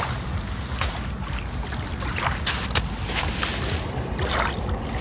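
Steady low wind rumble on the microphone at the shore, with scattered soft crunches from footsteps and handling on sandy, pebbly beach ground.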